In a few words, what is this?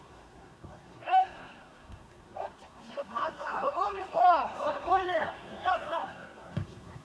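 players shouting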